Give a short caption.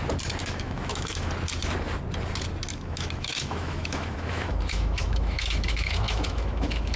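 Nylon dome-tent fabric rustling and crumpling as the tent is struck, with a tent pole sliding out of its sleeve.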